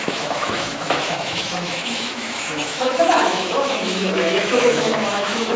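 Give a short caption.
Blackboard duster rubbing chalk off a chalkboard in repeated back-and-forth strokes.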